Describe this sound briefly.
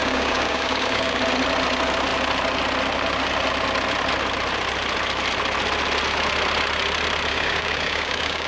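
Fordson Super Major tractor's four-cylinder engine running steadily under load while pulling a reaper through oats, with the reaper's cutter bar clattering.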